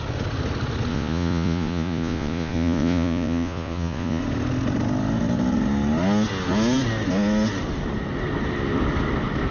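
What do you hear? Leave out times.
Husqvarna enduro dirt bike engine being ridden, its pitch rising and falling again and again as the throttle is opened and closed and the bike changes gear.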